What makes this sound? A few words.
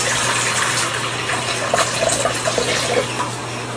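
running water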